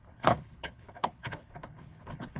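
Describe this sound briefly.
Small metal clinks and clicks of a wrench working the terminal nut and cable lugs on a lithium battery post, scattered and irregular.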